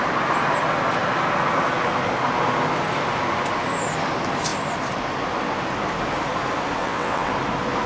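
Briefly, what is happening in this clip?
Steady hum of distant road traffic.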